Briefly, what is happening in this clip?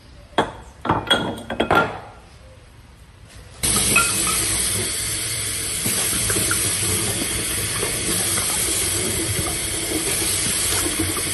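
Empty glass bottles knocking and clinking as they are handled over a stainless-steel sink.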